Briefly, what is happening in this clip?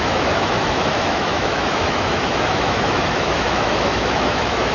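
Steady rush of white water pouring down the drops of an open water-slide channel and churning around its banked bend.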